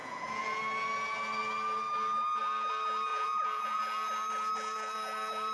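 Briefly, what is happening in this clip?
Fire truck's mechanical siren (Federal Q2B) winding up and coasting down in long, slow rising and falling sweeps as the truck approaches on a call.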